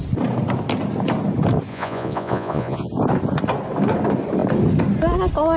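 Footsteps climbing hard outdoor stairs, an irregular run of sharp knocks, with a woman's short exclamation near the end.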